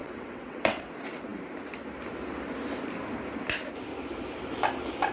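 Stiff mount-board card being handled and pressed together, with sharp clicks about a second in and near four seconds and three lighter ones near the end, over a steady background noise.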